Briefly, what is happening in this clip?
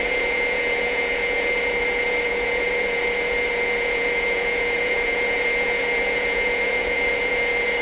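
Helicopter in climbing flight: a steady, unchanging drone with a constant low hum and a higher whine.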